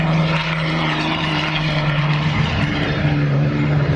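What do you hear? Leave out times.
Supermarine Spitfire Mk IX's Rolls-Royce Merlin V12 engine and propeller running loud and steady as the plane takes off and climbs away.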